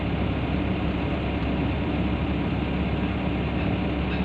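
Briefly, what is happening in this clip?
Komatsu PC160LC-8 excavator's diesel engine idling steadily.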